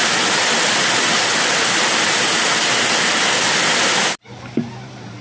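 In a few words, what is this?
noise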